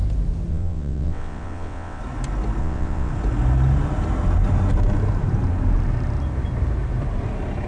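A car's engine and road rumble heard from inside the cabin through a dash cam, the car creeping along at low speed. The sound changes abruptly about a second in, and it grows a little louder around three to four seconds in as the car picks up speed.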